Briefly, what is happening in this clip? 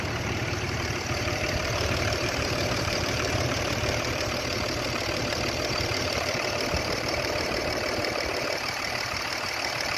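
Truck engine idling steadily after its first startup on fresh oil treated with NMF friction-reducing additive, the additive still circulating.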